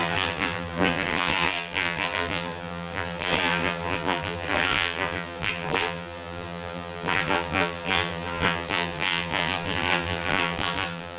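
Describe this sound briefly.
Plastic packaging pouch crinkling and crackling as it is handled and opened, in two long spells of sharp crinkles with a pause between them.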